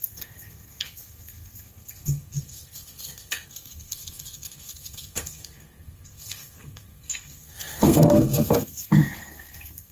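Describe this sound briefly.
Irregular metal clicks and clinks of a wrench on the rear main seal housing bolts of a Chevrolet 350 small-block engine block, as the bolts are tightened down.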